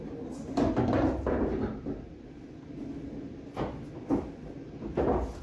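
Scattered clunks and knocks from a bar-box pool table and its balls: a cluster about half a second in, then single sharp knocks spaced through the second half, the loudest at the end.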